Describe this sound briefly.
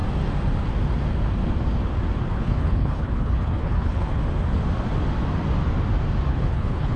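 Car driving along a road: a steady low rumble of tyre, engine and wind noise, with wind on the microphone.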